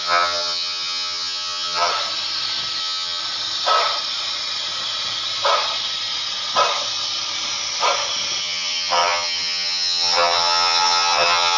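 Sound-fitted Bachmann D11 model steam locomotive's DCC decoder playing a Youchoos steam sound: slow exhaust chuffs over a steady steam hiss, the beats gaining pace from about one every two seconds to about one a second as the engine gets its train under way.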